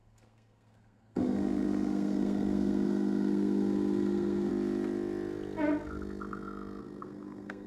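Silvercrest SSMS espresso machine's vibration pump running while it pulls an espresso shot: a steady buzzing hum that starts abruptly about a second in and eases off slightly after five seconds. A brief higher sound comes near six seconds.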